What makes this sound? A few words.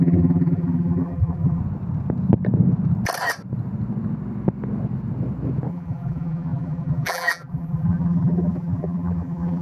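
camera shutter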